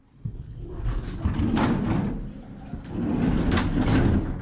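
Interior sliding door of an electric-train carriage being pushed open along its runner, rumbling and rattling in two swells, with a sharp knock near the end as it hits its stop.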